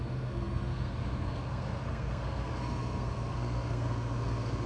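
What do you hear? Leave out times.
The Detroit Diesel 8V71 two-stroke V8 diesel of a 1967 GMC 9500 tractor running with a steady low drone as the truck drives.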